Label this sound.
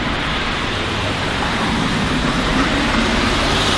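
car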